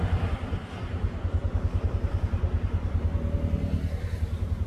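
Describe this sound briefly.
Auto-rickshaw engine running on the move, a steady rapid low pulsing.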